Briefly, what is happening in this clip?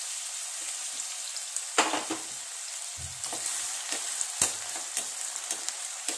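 Chopped onions sizzling steadily in hot oil in a kadai, with occasional sharp clicks and knocks of a spatula stirring them against the pan.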